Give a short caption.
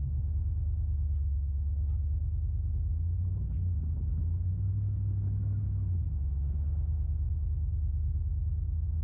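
Steady low engine and road rumble inside the cab of a GM 'OBS' (1988–98 C/K) pickup truck as it drives.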